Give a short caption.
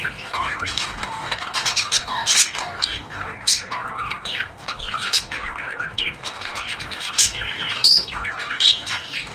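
Pair of budgerigars courting and mating.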